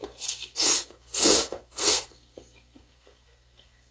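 A person slurping instant yakisoba noodles in four quick noisy draws, the third longest and loudest, then chewing quietly.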